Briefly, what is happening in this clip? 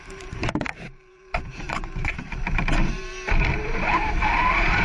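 Onboard sound of a Turnigy Trooper SCT 4x4 brushless RC short course truck: a few knocks.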